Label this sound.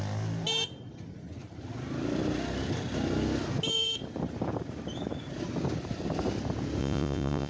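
motorcycle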